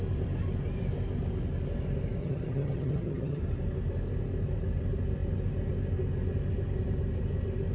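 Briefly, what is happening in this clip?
A boat's engine running with a steady low rumble and a faint, even hum above it.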